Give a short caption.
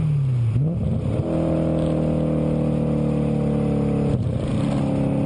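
2008 Audi RS4's 4.2-litre V8 with a Milltek exhaust, heard from inside the cabin, pulling hard at high revs on track.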